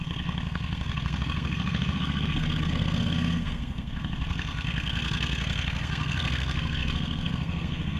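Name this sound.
motorcycle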